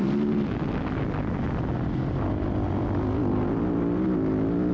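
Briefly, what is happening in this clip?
Yamaha YZ450F's single-cylinder four-stroke engine ridden hard around a dirt track, its pitch rising and falling again and again with the throttle and gear changes. It is heard close up from a camera mounted on the bike.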